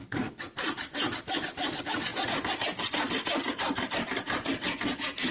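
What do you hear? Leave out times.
Small hacksaw cutting through Kydex sheet, separating the two halves of a molded sheath. A few light scrapes come first.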